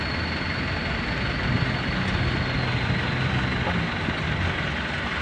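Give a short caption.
Truck engines running low and steady.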